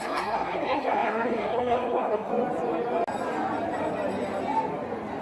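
Many people talking at once: the steady chatter of a crowd of devotees in a busy temple.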